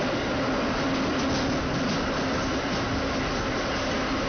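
The inside of a vintage IRT Lo-V subway car running at speed through a tunnel, with a loud, steady rumble of wheels and running gear. Under it runs a constant hum, and there is some rail clatter.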